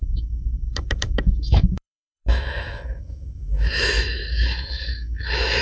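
A few sharp clicks, then after a short cut, slow, heavy breathing close to the microphone: a few long breaths from a person lying in bed.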